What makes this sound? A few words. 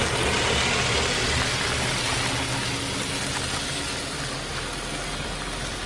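garbage truck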